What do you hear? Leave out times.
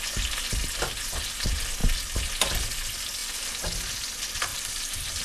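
Sizzling on the stove as spinach is stirred in a stainless steel pot with silicone-tipped tongs, with scattered clicks of the tongs against the pot.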